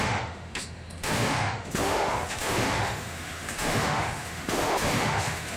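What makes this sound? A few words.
pistol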